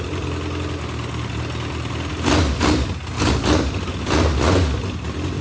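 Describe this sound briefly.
Legends race car's carbureted four-cylinder motorcycle engine running.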